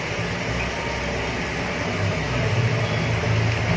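Steady background hiss with a low hum underneath, growing slightly stronger in the second half, with no distinct events.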